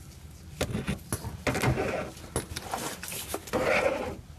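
Light clicks, knocks and rustling scrapes as a power steering pressure hose is worked by gloved hands up into place among the metal parts under the car, with a couple of longer scraping rubs.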